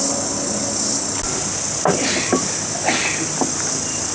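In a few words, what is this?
insects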